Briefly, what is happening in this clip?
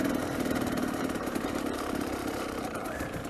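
Dirt bike engine running as it is ridden over loose rock and gravel, its note rising and falling with throttle in several bursts, mixed with the clatter of the bike over the stones.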